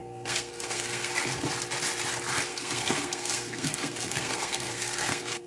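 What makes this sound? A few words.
food mixing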